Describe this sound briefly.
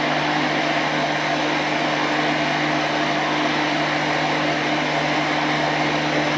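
Steady hiss with a faint low hum underneath: room tone with no distinct event.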